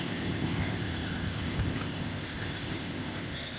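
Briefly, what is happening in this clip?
Motor vehicle engine running with steady road noise, a continuous low hum.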